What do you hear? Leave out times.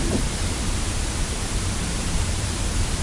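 Steady room background noise.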